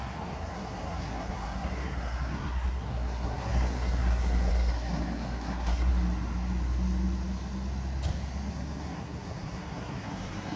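Fire engine's diesel running in the station bay, a steady low rumble that eases slightly just before the end. Three short sharp clicks sound over it.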